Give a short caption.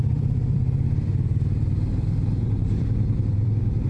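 Suzuki Gladius 400's V-twin engine running steadily while the motorcycle is under way, heard from the rider's position.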